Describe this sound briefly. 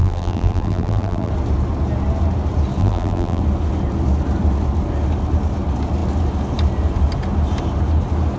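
Steady low rumble of road and engine noise from a moving 2017 Ford Explorer, heard from inside the cabin, with a few faint clicks now and then.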